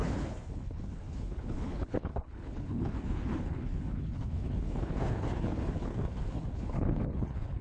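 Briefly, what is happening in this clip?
Wind buffeting the microphone of a snowboarder riding fast down a groomed slope, with the board scraping over packed snow in repeated surges.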